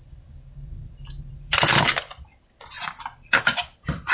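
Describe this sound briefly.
Screwdriver and small screws clicking and tapping against a chainsaw's housing as the cover screws come out.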